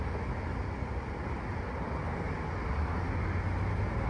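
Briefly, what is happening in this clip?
Highway traffic passing below: a steady rush of tyres and engines.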